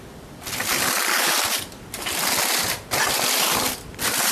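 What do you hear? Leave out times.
Aluminium foil crinkling and rustling in irregular bursts as a foil-wrapped brownie is lifted from its metal baking pan and the foil is folded back.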